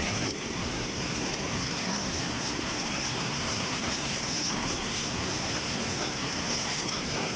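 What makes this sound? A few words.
floodwater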